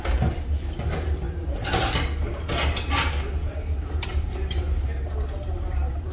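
Butter crackling and popping under grilled cheese sandwiches frying in a nonstick pan: scattered short crackles, a cluster of them about two to three seconds in, over a steady low hum.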